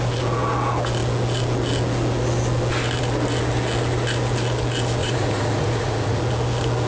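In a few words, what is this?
straight razor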